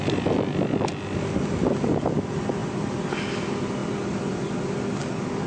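The engine of a 12-ton road roller runs steadily, with wind noise buffeting the microphone.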